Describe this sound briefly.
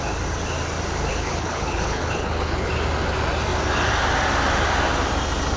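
A slow-moving truck's engine running steadily at walking pace, a low hum under general street noise and indistinct crowd voices.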